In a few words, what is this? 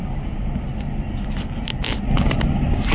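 background noise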